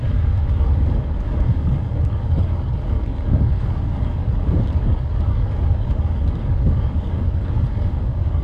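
Steady low rumble of wind buffeting the microphone on a road bike being ridden uphill on asphalt.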